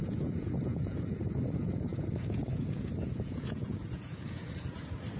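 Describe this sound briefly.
Wind buffeting a phone's microphone while moving quickly along a path, a steady low rumble.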